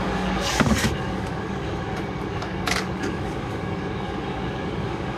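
Diesel locomotive running, heard inside its cab: a steady rumble of engine and wheels on rail, with a couple of short sharp knocks about a half and two and a half seconds in.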